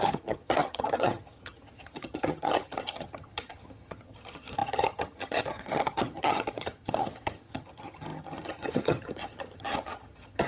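Small pointed craft scissors cutting around a cardboard milk carton: an irregular run of short, crisp snips with brief pauses as the blade is worked along the carton wall.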